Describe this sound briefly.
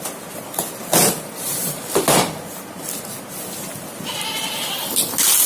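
Packing tape and cardboard being torn off a large carton by hand.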